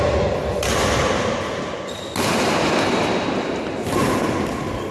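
Badminton rackets striking a shuttlecock during a rally: three sharp hits about a second and a half apart, the middle one the loudest, each echoing through the hall.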